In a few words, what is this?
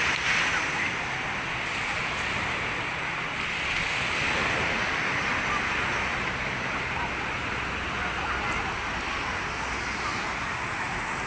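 ocean waves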